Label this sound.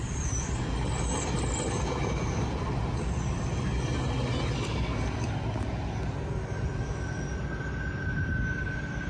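train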